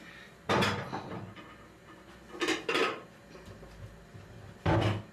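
Cooking pots being handled and set down: four or five separate clatters and knocks, a second or two apart.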